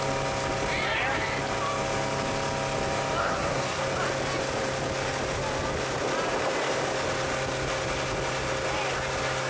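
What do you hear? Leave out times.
Motorboat engine running steadily at speed while towing a tube, with water rushing in its wake.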